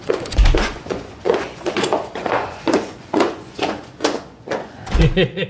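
Footsteps on a hard floor, a steady walk of about two steps a second, with a low thud about half a second in and another near the end.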